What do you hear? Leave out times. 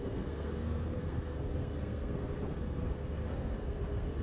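Linhai 500 Promax ATV's single-cylinder engine running steadily under way, with no large changes in revs, over a constant rush of riding noise.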